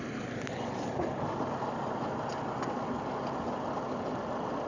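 Engine of a truck-mounted borewell rig running steadily, with a sharp click and then a knock about a second in.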